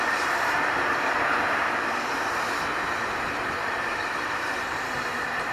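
JR Kyushu 813 series electric train running past with a steady noise.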